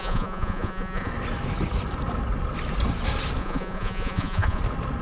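Wind buffeting the microphone in a steady low rumble, under a faint steady hum and a few light ticks.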